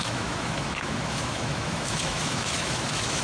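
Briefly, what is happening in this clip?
Steady rushing hiss of running water.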